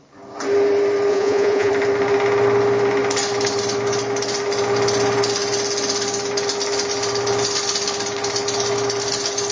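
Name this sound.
wood lathe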